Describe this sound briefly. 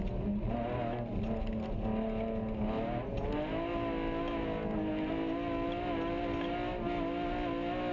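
Off-road race car's engine heard from inside the cabin, running hard under load.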